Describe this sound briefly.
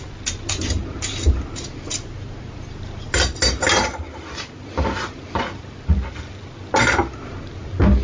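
A metal vegetable peeler scraping the skin off a daikon radish over a wooden cutting board, with irregular clicks and knocks of metal utensils on the board.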